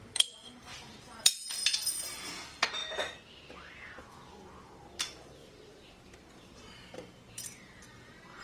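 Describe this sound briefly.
Steel plates and engine parts clinking and knocking against the steel bed of a shop press as they are set down and moved.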